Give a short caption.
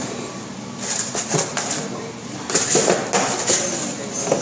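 Cardboard tissue box knocking and scraping on a tile floor as a Bengal cat drags and pushes it with its mouth: a run of irregular taps and scuffs.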